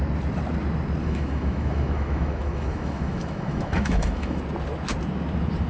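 A striped bass landing on a boat's fiberglass deck: a few heavy thumps close together about three and a half seconds in, followed a second later by a single sharp click, over a steady low hum.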